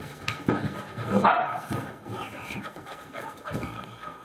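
Golden retriever puppies playing, with one loud puppy bark about one and a half seconds in, among short clicks and scuffles.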